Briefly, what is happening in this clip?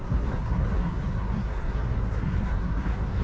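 DAF XF truck driving at a steady pace: an even drone of engine, tyres and wind with no change in level.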